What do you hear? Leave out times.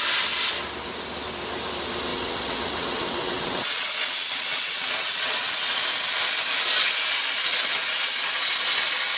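Plasma cutter hissing steadily as it cuts through the sheet steel of a pickup bed's wheel well, with a few short breaks where the arc stops and starts again.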